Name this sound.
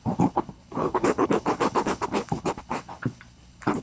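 scratching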